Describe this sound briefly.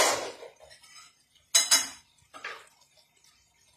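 A spatula clinking and scraping against a metal cooking pan.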